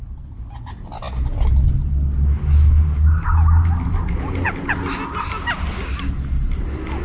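Birds calling, with honking calls about halfway through, over a low rumble and a steady high whine.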